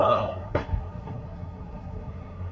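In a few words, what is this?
frisbee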